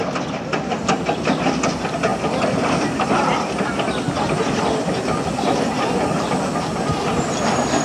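Achenseebahn steam rack tank locomotive rolling slowly with its carriages, wheels clicking over the rail joints, and steam hissing from low by the cylinders.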